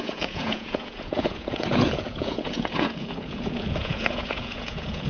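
Mountain bike rolling down a dirt singletrack: tyres running over packed dirt and leaf litter, with the bike rattling and clattering in quick irregular clicks over a low, steady rumble.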